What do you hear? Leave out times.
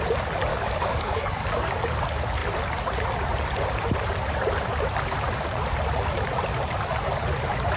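A small creek babbling steadily, with soft rain falling and scattered fine ticks of drops.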